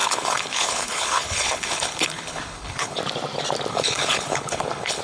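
Metal spatula stirring fish curry in a metal kadai, with soft scraping and two sharp clinks of the spatula against the pan, about two and a half and four and a half seconds in.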